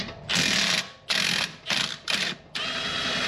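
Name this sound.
impact wrench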